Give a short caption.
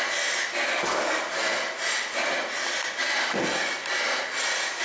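Hard, rhythmic breathing during weighted walking lunges.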